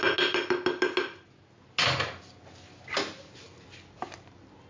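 A metal ladle clinking quickly against a glass mixing bowl of batter, about seven ringing clinks a second, stopping after about a second and a half. Two louder single knocks of the ladle on the bowl follow, about two and three seconds in.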